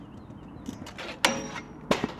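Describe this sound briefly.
Freestyle scooter riding at a metal handrail.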